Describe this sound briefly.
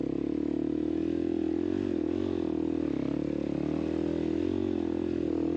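Enduro dirt bike's engine under load climbing a rutted trail, its pitch rising and falling as the throttle is worked.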